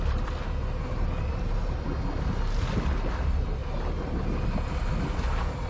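Steady wind buffeting the microphone over the wash of open-sea water against a boat's hull, with a constant low rumble.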